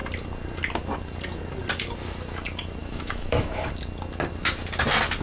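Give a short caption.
A person chewing and crunching cookies close to the microphone, faint, with scattered crisp clicks and a few louder spells of crunching.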